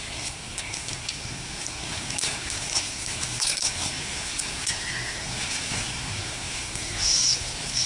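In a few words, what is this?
bamboo leaves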